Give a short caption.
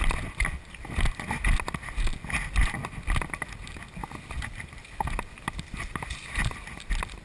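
Footsteps and the rustle of grass and brush against legs and the body-worn camera while walking through tall vegetation.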